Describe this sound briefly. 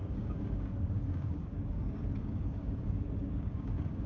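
Steady low rumble of road and engine noise from a motorhome driving at highway speed.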